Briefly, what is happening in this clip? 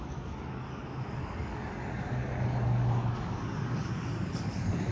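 Road traffic: cars drive one after another over a railroad crossing, each swelling and fading as it passes.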